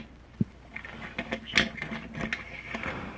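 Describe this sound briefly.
Lightning McQueen toy car handled on a wooden tabletop: light scraping with a few sharp clicks as it is moved and picked up.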